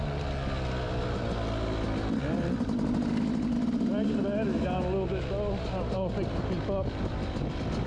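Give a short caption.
Yamaha YZ250X single-cylinder two-stroke dirt bike engine being ridden, revving up and easing off again and again, its pitch rising and falling several times.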